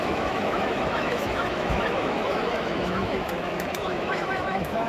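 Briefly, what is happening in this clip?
Football stadium crowd: a dense, steady noise of many voices talking and calling out, with single shouts standing out now and then and a few scattered claps.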